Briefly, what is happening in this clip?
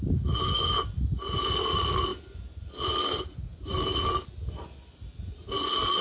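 Small upturned flower pots slid and shuffled by hand across concrete paving.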